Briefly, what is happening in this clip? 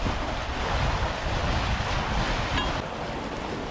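Canal lock filling.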